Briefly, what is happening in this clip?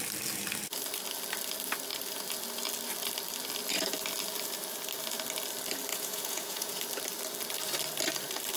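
Salmon fillets sizzling in a non-stick frying pan with no oil: a steady hiss with scattered sharp clicks and pops.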